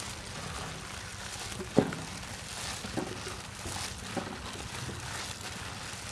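Gloved hands kneading and squeezing grated potato and shredded chicken in a stainless steel bowl: soft squishing of the mixture and crinkling of the plastic gloves, with one sharp tap about two seconds in.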